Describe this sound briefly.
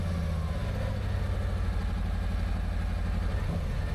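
Harley-Davidson Road Glide's V-twin engine being started: after a faint hum with the ignition on.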